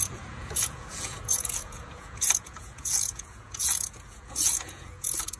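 Socket ratchet clicking in short, irregular strokes while it loosens a spark plug.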